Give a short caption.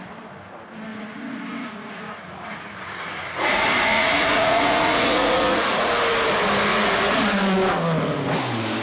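Rally car engines at full throttle, the pitch climbing and dropping repeatedly through gear changes.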